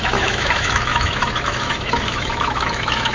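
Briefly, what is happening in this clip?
Water pouring steadily from a glass pitcher into a humidifier's plastic water tank.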